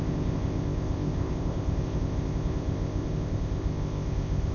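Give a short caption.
Steady low road rumble of a car travelling at highway speed, heard from inside the cabin, with a few light clicks scattered through it.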